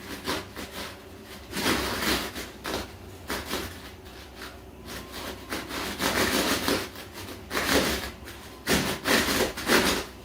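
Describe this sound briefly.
Irregular rubbing and creaking of bare feet shifting on an inflatable rubber balance disc as the weight moves during balance exercises.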